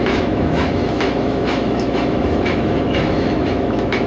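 A hard pretzel being chewed close to the microphone: crunches repeating about twice a second over a steady low hum.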